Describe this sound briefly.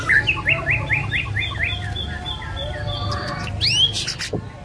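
White-rumped shama (murai batu) singing: fast runs of repeated rising notes alternating with loud whistled glides and chattering phrases.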